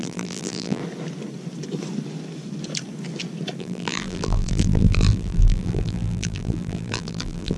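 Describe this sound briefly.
A metal spoon clinking and scraping on a plate, with chewing, heard as many short clicks throughout.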